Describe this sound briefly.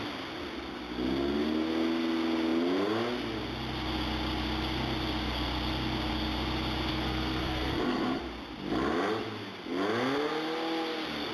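Air-cooled VW Type 1 1600 cc flat-four engine running on its first start after a repair. It runs steadily.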